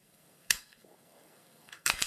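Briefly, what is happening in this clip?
Glock-pattern pistol being dry-fired: a series of sharp mechanical clicks and clacks, some in quick pairs, as the trigger breaks and the slide is racked by hand to reset it.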